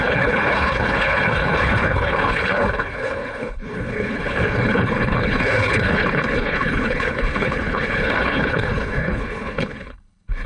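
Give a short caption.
Can-Am Spyder's V-twin engine running under way, with wind noise on the microphone.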